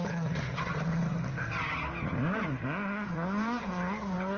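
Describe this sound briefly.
Ford Escort rally car's engine revving hard.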